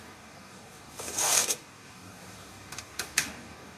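Hands handling a car A/C compressor clamped in a bench vise: a short scraping rattle a little over a second in, then three quick clicks about three seconds in.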